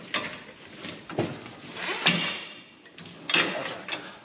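Irregular metallic clunks and rattles, several sharp ones about a second apart, from a ratchet strap and rear suspension parts being handled under a drag car.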